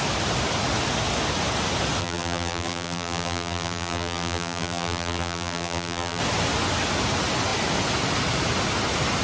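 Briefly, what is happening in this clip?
White water pouring down a river waterfall and over rapids: a loud, steady rush of falling water.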